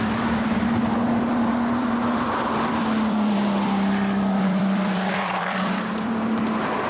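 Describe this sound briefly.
Lotus Exige S's supercharged engine driven hard through a series of bends: its note repeatedly climbs under acceleration and drops on lifting off, braking and gear changes.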